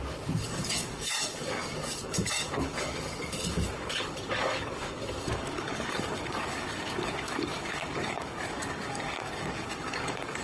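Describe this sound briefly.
Goats bleating a few times.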